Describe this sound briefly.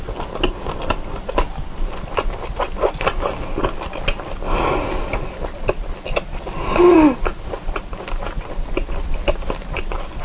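Close-miked wet chewing of a large mouthful of grilled pork belly, grilling cheese and scallop.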